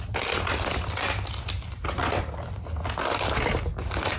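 A diamond painting canvas and its paper and plastic cover sheets crinkling and rustling in irregular bursts as hands smooth them flat and lift them.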